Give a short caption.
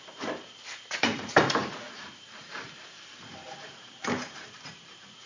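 A wooden board knocking and scraping against a metal jon boat as it is handled and set in place.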